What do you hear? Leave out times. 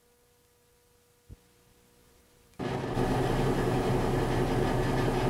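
VHS videotape playback noise: a click.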